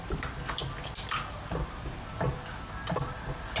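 A silicone spatula beating mayonnaise in a glass bowl: irregular light taps and clicks against the glass, a few a second.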